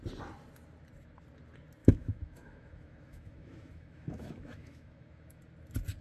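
Hands handling holster-making materials on a workbench: soft rustling and small knocks, with one sharp knock about two seconds in.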